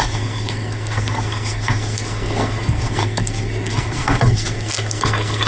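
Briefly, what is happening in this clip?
Hard plastic pieces of a modular diorama kit being handled and fitted together: scattered clicks, taps and scrapes of plastic on plastic and on the tabletop at irregular moments.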